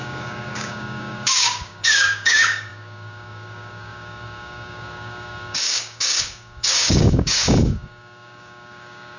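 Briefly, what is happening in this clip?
Compressed-air blowgun giving short hissing blasts in quick groups of two to five, several times over, as the stove's fuel generator is blown out. A steady electrical hum runs underneath.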